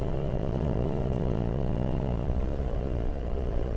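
Motorcycle engine running steadily while the bike is ridden along the road, with wind and road noise on the onboard microphone. The engine note eases a little past halfway.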